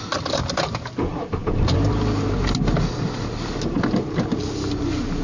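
Car engine running as the car drives off, heard from inside the cabin, its pitch bending up and down with speed, with several sharp clicks and knocks in the cabin.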